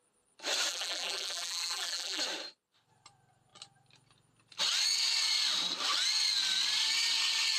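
Corded electric drill boring holes in the thin steel of an angle grinder's blade guard. It runs twice, for about two seconds from half a second in and again for about three seconds from four and a half seconds in, with the motor's whine wavering in pitch.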